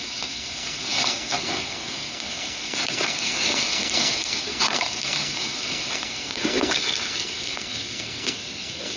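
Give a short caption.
Shallow pond water sloshing and splashing now and then.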